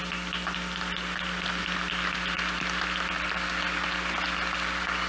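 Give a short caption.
Audience applauding, with individual claps standing out.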